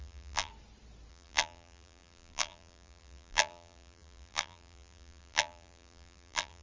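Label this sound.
clock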